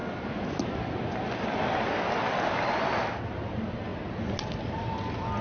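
Ballpark crowd murmur with two sharp cracks. The first comes about half a second in; the second, a little over a second before the end, is the bat hitting a pitch that is grounded to shortstop.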